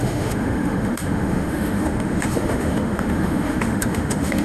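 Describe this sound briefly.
Small clicks and taps from handling cardboard and parts over a steady low fan hum.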